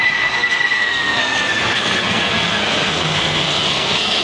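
Boeing 747-400's four jet engines during a low flypast: a steady rush of engine noise with a high whine on top. About a second in, the whine begins to slide down in pitch as the airliner goes by.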